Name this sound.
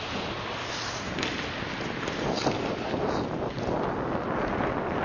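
ice skates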